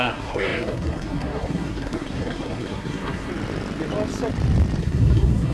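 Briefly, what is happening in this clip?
Background voices of people talking at an outdoor show, with irregular low rumbling surges that come and go.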